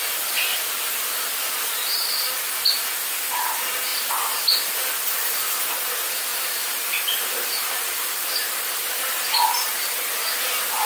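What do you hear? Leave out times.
Many bees buzzing among the blossoms of a flowering tree, a steady even drone.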